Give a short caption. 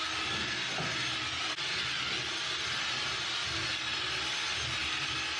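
Ryobi 18V cordless drill running steadily, spinning a brush attachment that scrubs the bathtub floor through Comet scouring powder.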